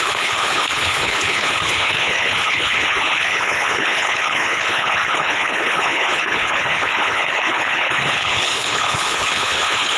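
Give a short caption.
Heavy rain falling steadily on banana leaves and the ground, with scattered drops ticking close by.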